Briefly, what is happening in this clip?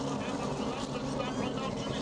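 Many NASCAR stock cars' V8 engines running together through pit stops, a continuous layered drone with pitches that slide as cars pass and pull away.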